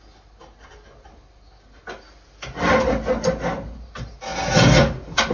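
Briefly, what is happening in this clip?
A ceramic wall tile being cut by hand, with no power tool running: a few sharp knocks and clatters, a pause.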